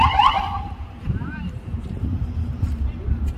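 A short, loud siren whoop from a police car about half a second in, over the low rumble of vehicles passing in the parade, with scattered voices.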